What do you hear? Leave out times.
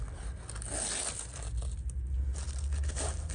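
Clear adhesive tape crinkling and tearing as it is pressed onto and pulled up from a carpet to lift spilled bird seed husks.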